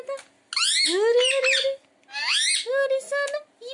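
Rose-ringed parakeet calling: loud calls that sweep up in pitch and then hold, two longer ones followed by several short ones near the end.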